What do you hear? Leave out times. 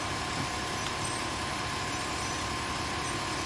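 Heavy truck engine running steadily at idle, with a faint steady whine above it, typical of the flatbed tow truck standing with its engine on.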